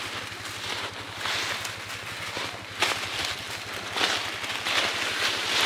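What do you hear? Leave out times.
Footsteps crunching through dry leaf litter, with briars and brush scraping and rustling against the walker and a few sharp twig snaps.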